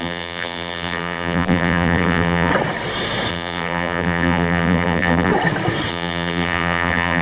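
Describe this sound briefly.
A scuba diver breathing through a regulator underwater.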